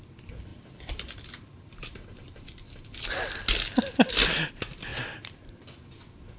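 Light clicks of trading cards being flipped and slid against each other, then, about two and a half seconds in, a louder spell of crackling as a foil card-pack wrapper is handled and pulled open.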